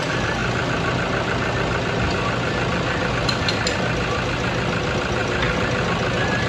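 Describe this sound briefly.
Toyota 1KD-FTV 3.0-litre four-cylinder turbodiesel idling steadily.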